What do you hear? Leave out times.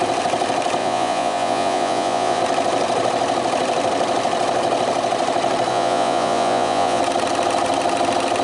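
Domestic sewing machine running steadily at speed during free-motion quilting: fast, even needle strokes over a steady motor whine.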